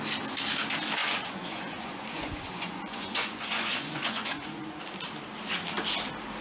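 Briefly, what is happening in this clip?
Paper pages of a handmade journal being turned by hand: a string of short papery flaps and rustles at irregular intervals, a few of them sharper and louder.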